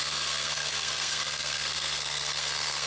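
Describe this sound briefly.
Steady whine of an RC scale hydraulic excavator's electric pump and motors.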